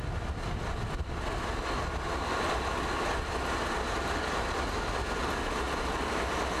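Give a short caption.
BNSF ES44C4 diesel locomotive idling with a steady low rumble.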